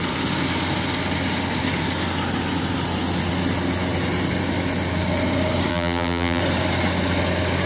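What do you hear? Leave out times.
Kubota 105 rice combine harvester working at full speed, a steady engine and threshing drone.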